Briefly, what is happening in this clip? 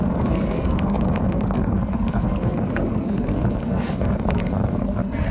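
Specialized Rockhopper Comp mountain bike rolling fast down a dirt trail: steady tyre rumble with constant small rattles and knocks from the bike over rough ground, under wind buffeting the microphone.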